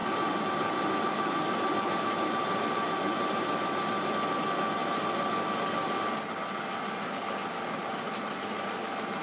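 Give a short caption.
Manual metal lathe running steadily, its spindle and gear train whining while a left-hand thread is single-point cut on a turned spindle.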